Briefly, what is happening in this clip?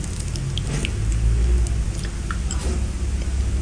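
Hands working rice and dal on dinner plates.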